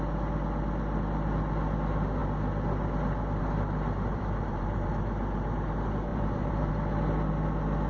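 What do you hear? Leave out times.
Diesel engine of a large farm machine running steadily under load, heard from the operator's seat, as it pulls a collapsed grain bin on a chain.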